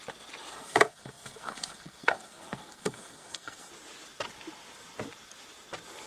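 Footsteps climbing wooden stair treads: a series of knocks roughly every three-quarters of a second, uneven in strength, the loudest about half a second in.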